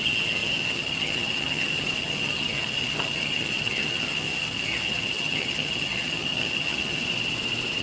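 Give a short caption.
Tropical forest ambience: a steady, high-pitched insect drone runs throughout.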